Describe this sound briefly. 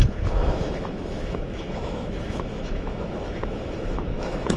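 Irregular knocks, rubs and scrapes of handling on a rod-mounted camera as a spinning reel is cranked against a hooked bat ray, over a steady background hiss.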